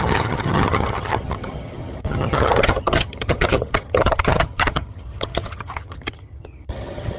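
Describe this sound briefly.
Brittle objects cracking and crunching under a rolling car tyre, in four runs of dense crackling with abrupt starts and stops, over a car engine's low rumble.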